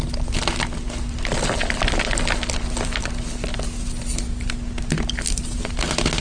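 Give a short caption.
Blocks of BSN and Chalkness gym chalk crushed and crumbled by hand into powder: a continuous crunching and crumbling with many small crackles and sharper cracks as pieces break.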